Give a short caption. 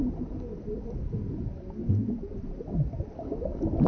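Muffled underwater noise of water moving and bubbling around a submerged camera, with low rumbling and small knocks.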